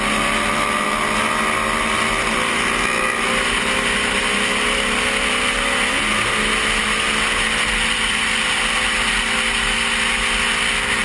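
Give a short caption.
1972 Honda CB350 air-cooled parallel-twin racing engine under hard throttle, heard from the rider's helmet camera. Its pitch climbs and drops several times with gear changes and corners, under heavy wind rush on the microphone.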